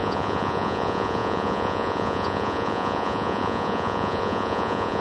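Scania P340 truck's diesel engine idling, a steady even hum heard from inside the cab.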